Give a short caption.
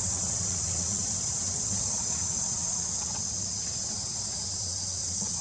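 Steady high-pitched chorus of insects buzzing continuously.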